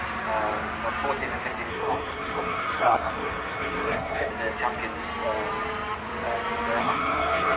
Unnamed Road, Derby, UK - British Motorcycle Grand Prix 2004 ... 250 Qualifying ...
British Motorcycle Grand Prix 2004 ... 250 Qualifying ... one point stereo mic to minidisk ... date correct ... time optional ...